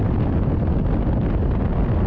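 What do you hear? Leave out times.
Steady wind rush over the microphone at riding speed, with the Honda CB500X motorcycle's parallel-twin engine running underneath.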